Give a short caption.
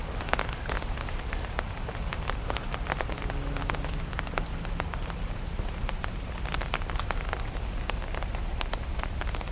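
Light rain pattering, with many irregular small ticks of drops.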